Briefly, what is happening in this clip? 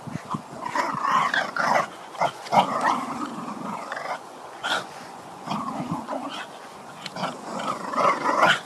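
A dog growling and grumbling in several irregular bouts.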